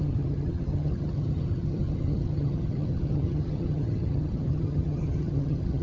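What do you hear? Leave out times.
Steady low rumble of jet engines and rushing air heard inside the cabin of an Airbus A320-family airliner descending on approach to land.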